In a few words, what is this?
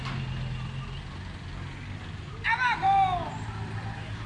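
traffic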